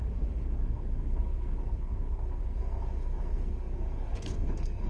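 Diesel engine of a Volvo VNL 780 semi truck running, heard inside the cab as a steady low rumble.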